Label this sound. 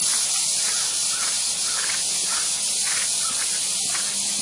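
horse hooves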